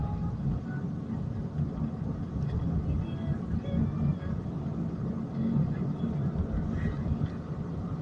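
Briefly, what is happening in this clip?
Steady low rumble of a moving vehicle heard from inside it.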